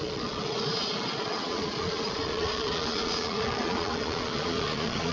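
Airbus A321neo's twin turbofan engines running at taxi power as the jet taxis closer: a steady whine with a held low hum and a high tone over a rushing noise, growing slightly louder.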